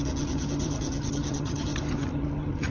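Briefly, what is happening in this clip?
Crayon rubbing back and forth on paper as sky and clouds are shaded in, a steady scratchy rubbing, over a constant low hum.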